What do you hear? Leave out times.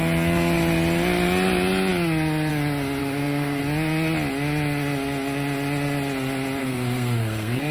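Chainsaw cutting into the base of a standing tree, its engine held at full throttle with the pitch sagging and recovering as the chain bites.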